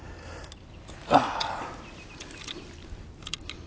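Soft handling sounds of hands pulling wet weed off a fishing lure: small clicks and rustles, with one short, louder breathy rush about a second in.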